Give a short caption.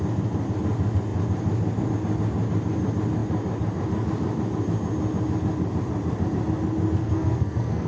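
Siemens Combino Plus tram running along the line: a steady rolling rumble of wheels on rail, with a faint traction-motor tone that climbs slowly in pitch as it gathers speed.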